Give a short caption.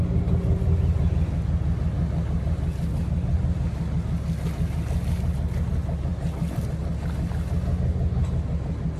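Boat engine running steadily with a low, even drone while the boat moves slowly during the fishing.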